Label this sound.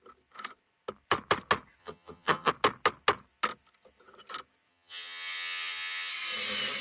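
hammer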